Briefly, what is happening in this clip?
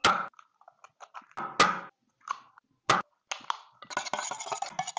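Eggs knocked sharply against a stainless steel bowl to crack them, four loud knocks with light clatter between.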